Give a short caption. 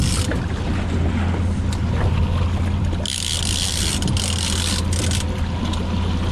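Boat engine running steadily at trolling speed, a continuous low drone.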